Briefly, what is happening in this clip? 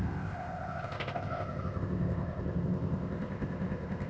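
Motorized outrigger fishing boat's small engine running under way.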